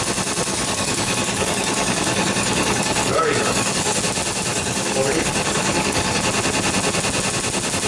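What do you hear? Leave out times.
Excimer laser firing a steady, rapid train of snapping pulses as it ablates and reshapes the cornea during laser vision correction.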